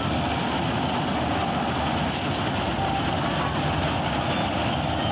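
Dasmesh 9100 combine harvester running while harvesting: its engine and cutting and threshing machinery make a loud, steady drone.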